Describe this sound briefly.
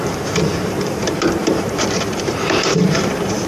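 Hands handling wiring and plastic wire connectors inside an inverter unit's cabinet.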